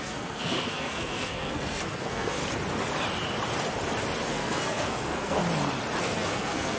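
Small sea waves breaking and washing up over sand at the water's edge: a steady rush of surf.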